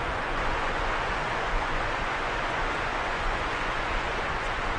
Soundscapes > Nature
Brown bears clamming at Silver Salmon Creek, Alaska
Coastal Brown Bears digging for clams at Silver Salmon Creek, Lake Clark National Park, Alaska
Beach, Seagulls, Waves, Coast, FieldRecording, Bears